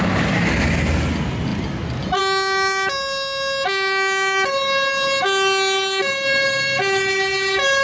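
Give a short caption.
A simple tune of held notes stepping up and down, played loud from a passing parade tractor, heard over tractor engine and road noise.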